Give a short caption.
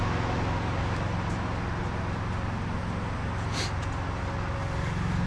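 Diesel truck engine idling steadily with a low rumble.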